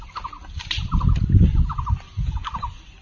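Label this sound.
dog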